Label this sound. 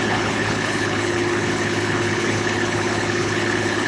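excavator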